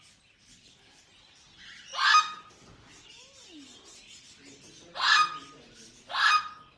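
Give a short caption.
Green-cheeked conure squawking: five loud, harsh, short calls.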